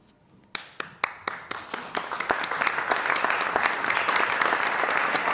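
Theatre audience applauding: a few scattered claps about a second in, quickly swelling into full, steady applause.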